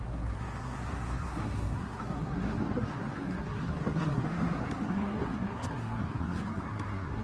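Steady hum of a motor vehicle engine, with even low tones that swell a little around the middle.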